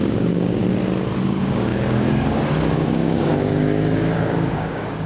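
An engine droning as it passes by, a steady hum that swells to its loudest a little past the middle and then eases off, its pitch drifting slowly lower.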